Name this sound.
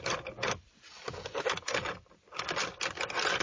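head unit bracket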